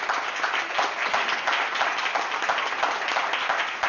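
Audience applauding, many people clapping at once in a dense, steady patter.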